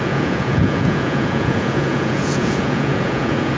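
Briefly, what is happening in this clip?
Diesel-electric freight locomotive idling with a steady low rumble, with wind buffeting the microphone.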